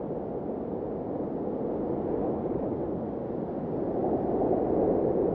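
Snowstorm wind blowing: a steady, low rushing noise that swells near the end.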